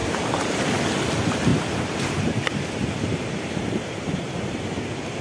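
Sea surf washing on the shore, with wind buffeting the microphone.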